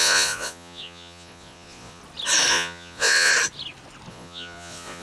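A crying boy sobbing: three sharp, breathy gasps, one at the start and two close together a little after the middle.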